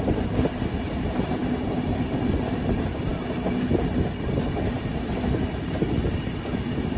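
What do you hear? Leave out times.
Indian Railways passenger train running at speed, heard close from the open doorway of a coach.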